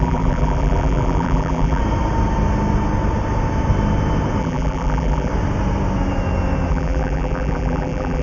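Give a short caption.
Motorcycle engine running at a steady cruising pace, heard from on board the bike with rushing wind and road noise.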